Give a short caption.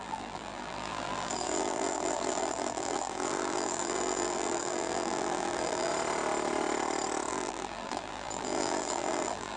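Electric demolition hammer with a chisel bit hammering into a concrete foundation wall, chipping out the concrete.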